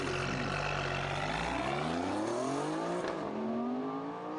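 Alfa Romeo Giulia Quadrifoglio's 2.9-litre twin-turbo V6, breathing through a Ragazzon exhaust, launching at full throttle alongside an Audi R8 Spyder in a drag race start. The engines hold a steady note on the line, then climb in pitch. They drop once at an upshift about two and a half seconds in, then climb again as the cars pull away.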